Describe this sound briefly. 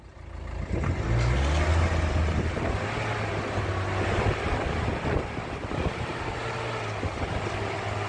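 Zamyad pickup truck driving through deep mud, its engine running with a steady high whine over a dense rumble.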